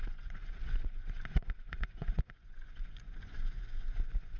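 Mountain bike descending a rough, rocky trail: a constant rumble of tyres over stones and wind on the microphone, broken by sharp knocks and clatters as the bike jolts over rocks, in a dense cluster about one and a half to two and a half seconds in.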